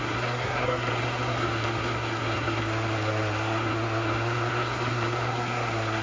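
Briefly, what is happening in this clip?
Mercury Optimax V6 two-stroke outboard idling steadily on the test stand.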